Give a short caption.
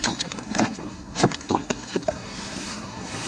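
Irregular knocks and taps of a freshly landed fish being gripped and handled in a plastic kayak's cockpit, with gear bumping against the hull. A low rumble of wind on the microphone runs underneath.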